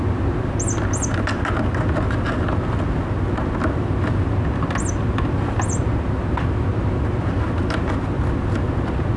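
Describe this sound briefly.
Kittens' claws catching and scratching on a sisal-wrapped cat-tower post, a scatter of light clicks and scratches over a steady low hum.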